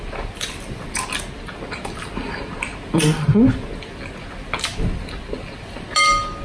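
Close-miked mukbang eating sounds: wet lip smacks and mouth clicks from licking seafood-boil sauce off the fingers, scattered through quiet. A short hummed "mm" with a rising pitch comes about two and a half seconds in, and a brief clear ringing note about five and a half seconds in.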